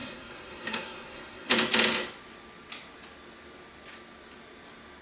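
2-inch blue tape being pulled off its roll and pressed onto a 3D printer's build plate: scattered small clicks and crackles, with a louder ripping burst about one and a half seconds in.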